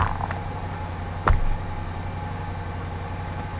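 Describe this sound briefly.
Four-wheeler engine running steadily at idle.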